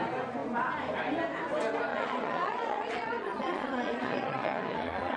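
Many people talking at once in a large hall: steady, overlapping conversations with no single voice standing out.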